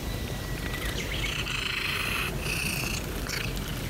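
Grey Russian Blue stray cat purring faintly while its head is stroked, with a brief soft rustle about two seconds in.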